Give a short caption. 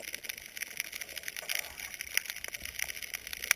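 Underwater sound over a coral reef, heard through an action camera's waterproof housing: a steady hiss with frequent irregular sharp clicks and crackles, and a low rumble that swells now and then.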